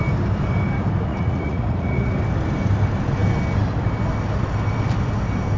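Construction plant reversing alarm beeping on a steady high pitch over the low, steady running of a diesel site machine such as a dumper or excavator.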